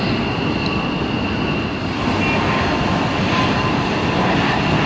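Fighter jet engines running at a distance: a steady jet rumble with a faint high turbine whine, growing slightly louder about two seconds in.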